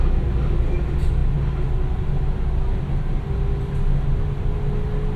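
Inside a JR West 221 series electric train under way: a steady low rumble of wheels on rail, with the traction motor whine slowly rising in pitch as the train gathers speed.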